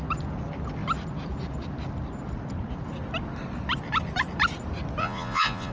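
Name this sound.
dog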